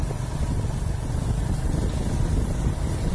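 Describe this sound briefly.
Motorcycle engines running steadily on the move, a continuous low drone with wind buffeting the microphone.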